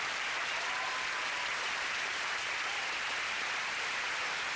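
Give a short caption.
Studio audience applauding loudly and steadily.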